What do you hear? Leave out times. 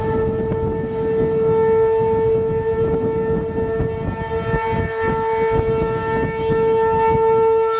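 Outdoor civil-defense siren sounding a tornado warning, holding one loud steady pitch.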